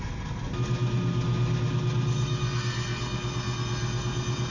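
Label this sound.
table saw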